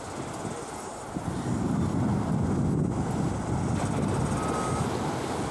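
Wind buffeting the camera microphone: a low, rumbling noise that swells through the middle and eases off toward the end.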